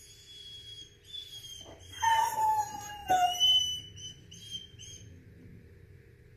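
Foxhound whining and crying at a high pitch in a string of drawn-out cries, with a louder, falling cry about halfway, then a few short whimpers. It is the distress cry of a dog left behind when its owner went out.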